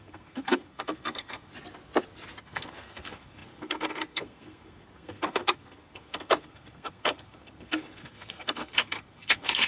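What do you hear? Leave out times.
Scattered light clicks and taps of a screwdriver and hands working on case-fan mounting screws inside a PC case, irregular and of varying loudness.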